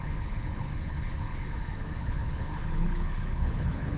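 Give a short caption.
Cabin sound of a Scania-chassis Wright Solar single-deck bus on the move.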